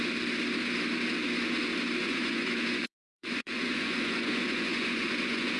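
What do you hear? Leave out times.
Steady, loud hiss with a low hum from an outdoor nest-camera microphone, cutting out completely for a moment several times.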